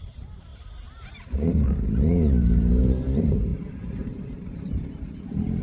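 Kawasaki Z900's inline-four engine revving up and down in quick throttle blips about one and a half seconds in, dropping back lower, then held at a steady higher rev near the end.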